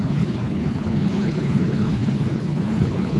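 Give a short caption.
A field of dirt-track racing karts running together on the track: a loud, steady drone of several small engines with no break, heard inside an enclosed arena.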